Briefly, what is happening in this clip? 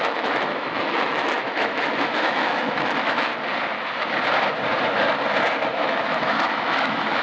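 Stromboli volcano in a sustained strombolian eruption: gas and lava jetting from the vent as a loud, steady rushing noise, with many small crackles scattered through it.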